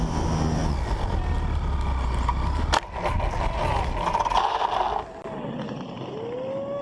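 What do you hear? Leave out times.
Model airplane's motor and propeller running steadily with a faint high whine.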